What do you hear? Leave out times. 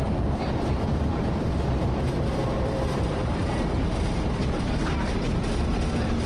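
Volvo B7LA articulated bus running, heard from inside the passenger cabin: steady engine and road noise.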